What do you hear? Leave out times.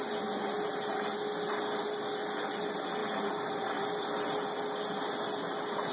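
Waterjet cutting machine running: a steady hiss of high-pressure water with a steady tone underneath.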